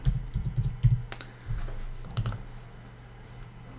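Typing on a computer keyboard: a quick, uneven run of keystroke clicks that stops about two and a half seconds in.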